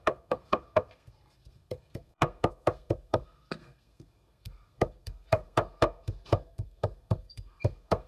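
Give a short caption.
Kitchen knife rapidly mincing soft flesh on a thick round wooden chopping block.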